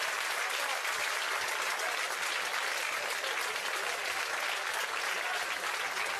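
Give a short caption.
Crowd applauding loudly and steadily, with voices calling out through it.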